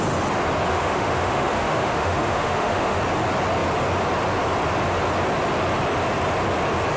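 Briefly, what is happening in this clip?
Steady in-flight cabin noise inside a KC-135 Stratotanker's boom pod: a rushing of airflow over a low engine drone.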